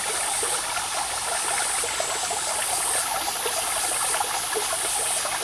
種瓜坑溪, 成功里 - In the middle of a small stream
Small streams, In the middle of a small stream
Zoom H2n MS+ XY+Spatial audio
Nantou County, Taiwan